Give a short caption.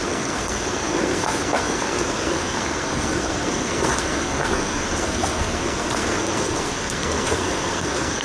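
Steady high-pitched insect drone in the woods.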